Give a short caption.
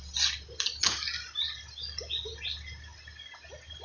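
A spinning rod and reel being cast and worked: a short rush of noise, two sharp clicks.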